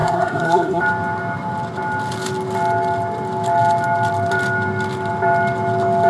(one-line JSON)
{"title": "Wine Hill, Przemyśl, Poland - (873) Distant bells", "date": "2021-12-23 12:00:00", "description": "Recording made from a hill: distant bells play along with rustling leftovers from a construction site.\nAB stereo recording (29cm) made with Sennheiser MKH 8020 on Sound Devices MixPre-6 II.", "latitude": "49.80", "longitude": "22.77", "altitude": "262", "timezone": "Europe/Warsaw"}